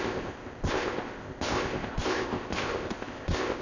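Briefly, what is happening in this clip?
A fireworks battery firing shot after shot.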